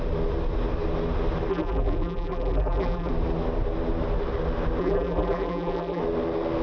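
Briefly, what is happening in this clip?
ATR 72 turboprop airliner taxiing, its two engines and propellers running at low taxi power: a steady hum with several held tones.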